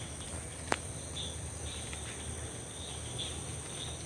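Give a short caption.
Forest sounds cut together: a faint murmur of a shallow stream.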